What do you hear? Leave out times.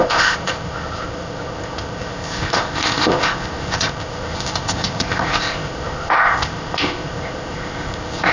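Chef's knife cutting a slab of bacon into chunks on a wooden cutting board: irregular knocks of the blade meeting the board, with the rasp of the blade sawing through the meat and rind between them.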